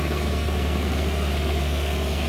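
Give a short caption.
Sonalika 750 tractor's diesel engine running hard under heavy load as it drags a 22-disc harrow through the soil, a loud, steady, deep drone.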